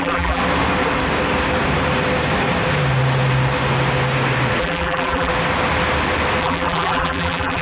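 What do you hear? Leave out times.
Steady road traffic noise with a constant mid-pitched hum and a low engine drone that comes and goes.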